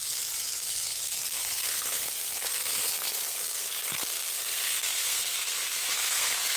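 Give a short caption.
Octopus pieces, sliced onion, tomato and garlic sizzling in hot oil in a steel wok as they are stirred with a wooden spatula. The sizzle is loud and steady.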